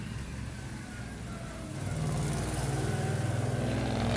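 Monster-truck school bus's engine running hard, getting louder about two seconds in as it revs up and holds high revs.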